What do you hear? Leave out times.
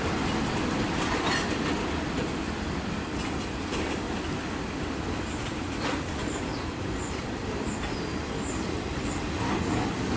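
Double-stack intermodal train's loaded well cars rolling past: a steady rumble of steel wheels on rail, with scattered clacks at rail joints and a few faint high wheel squeals.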